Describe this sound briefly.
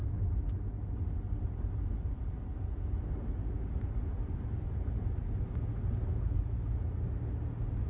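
Steady road and engine noise inside a car cabin at freeway speed: a low, even rumble.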